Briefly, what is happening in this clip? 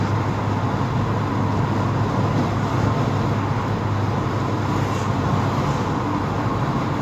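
Steady road and engine noise of a car driving at highway speed, heard from inside the cabin.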